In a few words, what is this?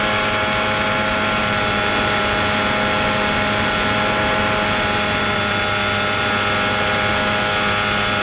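RC plane motor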